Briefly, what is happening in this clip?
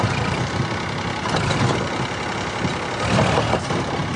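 New Holland 4010 tractor's diesel engine running steadily as its trailer is tipped to dump mud.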